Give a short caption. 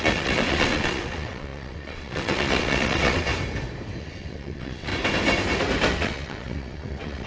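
Freight cars of a BNSF manifest train rolling over a double diamond crossing.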